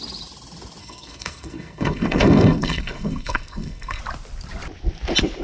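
After a quieter start, water splashing and sloshing around a canoe as it is launched from the shore in shallow water. About five seconds in there is a single sharp slap of two hands meeting in a high-five.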